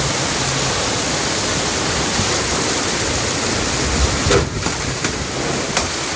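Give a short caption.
Floodwater rushing and heavy rain falling, a loud, steady rush of noise.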